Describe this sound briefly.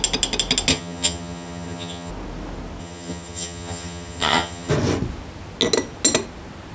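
Hammer striking a Japanese plane blade resting on a small steel anvil, tapping out the back of the blade (uradashi).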